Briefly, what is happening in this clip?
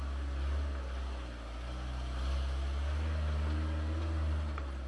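Off-road vehicle's engine running at low speed as it crawls along a rough dirt trail.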